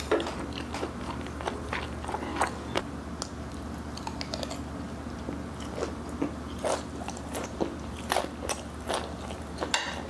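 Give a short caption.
Close-miked eating: chewing and sharp, irregular crunches of crispy fried chicken.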